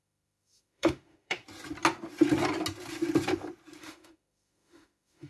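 A metal utensil scraping and rubbing against a towel and the plastic drum of a toy washing machine, starting with a sharp click about a second in and going on for about three seconds, with a couple of faint knocks near the end.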